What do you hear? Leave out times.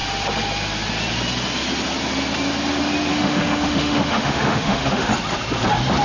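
Lifted first-generation Toyota 4Runner's engine running under load as it crawls up a rock ledge.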